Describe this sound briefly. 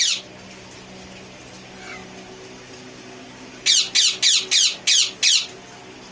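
Parrots calling in clusters of three to six short, high-pitched calls.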